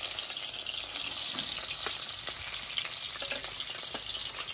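Oil sizzling steadily around fried pomfret in a metal kadai, with a few light clicks of a spatula against the pan as the fried fish is lifted out.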